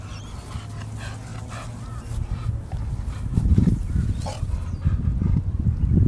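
Staffordshire bull terrier breathing hard close to the microphone after a sprint, the breaths getting louder from about halfway through.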